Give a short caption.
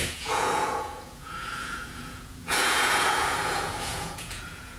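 A man breathing hard and gasping after a core exercise, with long, heavy exhales.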